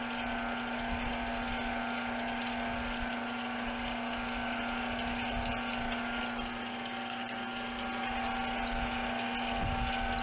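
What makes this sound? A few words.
brake lathe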